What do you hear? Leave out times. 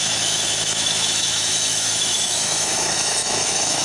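Twin-turbine Eurocopter EC 135 helicopter running on the helipad with its rotor turning: loud, steady turbine whine over rotor noise.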